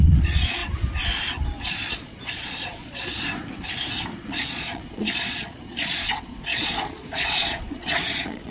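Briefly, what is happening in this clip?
Goat being milked by hand.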